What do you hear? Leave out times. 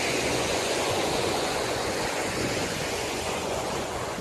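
Small sea waves breaking and washing up on a sandy beach.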